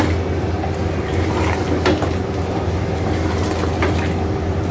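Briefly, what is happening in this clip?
A wooden spatula stirring a wet chicken and potato curry in an aluminium pressure cooker.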